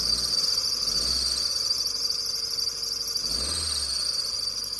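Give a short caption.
Toyota Starlet engine idling after a cold start on a booster, with a steady high-pitched whine over it that slowly drops in pitch.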